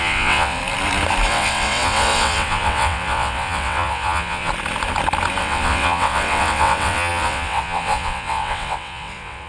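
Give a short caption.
Motocross bike engine running hard under race throttle, heard from a helmet camera with wind buffeting the microphone.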